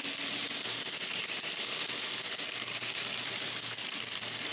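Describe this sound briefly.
N scale model passenger train running past on the layout's track.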